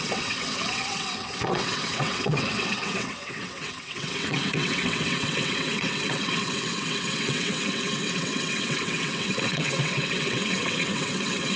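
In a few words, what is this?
water tap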